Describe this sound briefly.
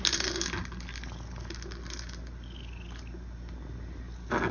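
A cat moving about on a tile floor: a few short bursts of scuffing and rustling and one sharp click, over a steady low hum.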